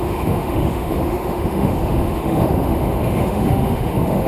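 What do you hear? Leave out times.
Wind rushing over the microphone and tyre rumble from a bicycle rolling along a trail at speed, a steady low noise with no breaks.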